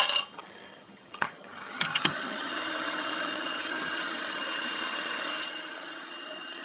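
A few light clicks of tools being handled, then a handheld vacuum cleaner switches on about one and a half seconds in and runs with a steady hum, sucking saw filings off the tabletop. Its level drops a little about five and a half seconds in.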